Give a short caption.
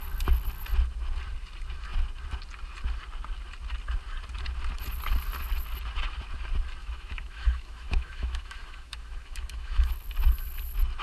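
Mountain bike ridden fast over a forest trail: tyres hissing on dirt with frequent sharp rattles and knocks from roots and rocks jolting the bike, over heavy wind rumble on the microphone.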